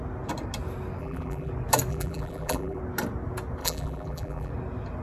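Scattered light metallic clicks and ticks as hex jam nuts are worked on the threaded rod end of a steel treehouse strut, the loudest a little over one and a half seconds in.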